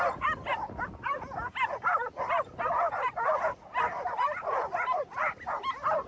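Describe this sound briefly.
A large pack of dogs barking and yipping all at once, many overlapping calls forming a continuous chorus.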